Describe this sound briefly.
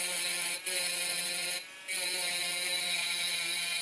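Diamond-tipped bit in a high-speed rotary handpiece grinding into a drinking glass: a steady buzzing whine with a gritty hiss.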